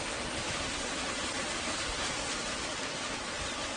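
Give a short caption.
Matchsticks of a model airplane burning, giving a steady rushing, hissing flame noise.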